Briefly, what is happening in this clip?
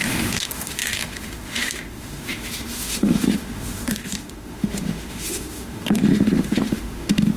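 Hand-carved wooden maces cracking ginkgo nut shells against a pebble surface: irregular sharp knocks and cracks in scattered groups, with shell fragments scraping between strikes.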